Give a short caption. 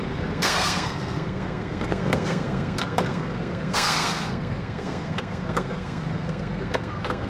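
Flywheel-driven mechanical power press running steadily while it cuts sheet steel into shovel blanks.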